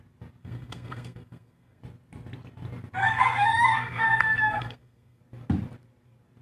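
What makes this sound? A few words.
rooster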